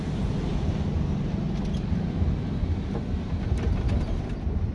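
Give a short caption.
Truck running on the road: steady low engine and road noise that swells and eases a little, with a few faint clicks.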